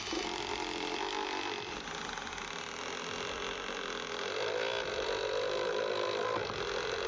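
Milwaukee cordless impact driver running continuously under load, driving a self-tapping structural screw through a steel hanger into a wooden ledger board. The long, hard drive pulls the board in and burns out the screw's tip.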